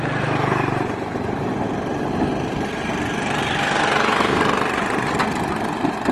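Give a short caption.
Dresser motor grader's diesel engine running while the grader works its blade through dirt: a steady mechanical rumble.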